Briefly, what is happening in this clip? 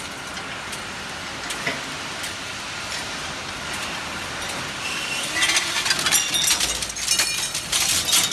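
Twin-shaft metal shredder running.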